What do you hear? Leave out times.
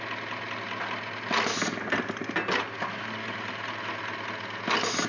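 Siruba BT290 electric button sewing machine with automatic button feeder running through its sewing cycles.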